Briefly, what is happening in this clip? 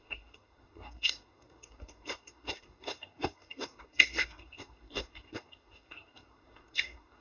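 Close-miked chewing and biting of food: irregular wet clicks and crunches, some sharp and loud.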